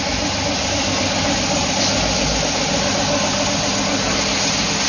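Air compressor running steadily, a constant low hum with no change in pitch.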